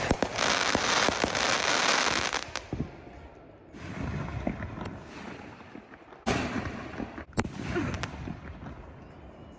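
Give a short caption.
Aerial fireworks bursting overhead: sharp bangs and stretches of crackling in several volleys.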